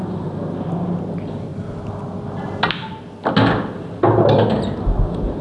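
Pool balls on an eight-ball table over a low room hum: a sharp click about two and a half seconds in as the cue ball is struck, then two louder knocks within the next second and a half as balls collide and an object ball is potted.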